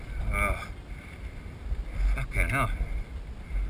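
Two short bursts of a faint, indistinct voice, about half a second in and again near three seconds, over a steady low rumble.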